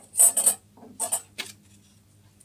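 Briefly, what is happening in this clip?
Steel parts being handled on a mini lathe's tool post and cross-slide.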